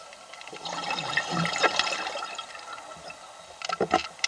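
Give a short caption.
Scuba diver breathing through a regulator underwater.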